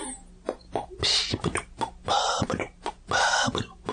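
An irregular string of soft clicks, about four a second, mixed with short breathy hisses, made by a person's mouth close to the microphone.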